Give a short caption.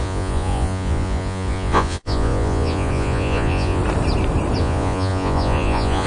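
Parakeets calling over a steady low rumble.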